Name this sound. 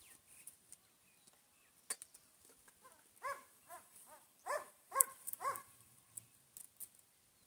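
dog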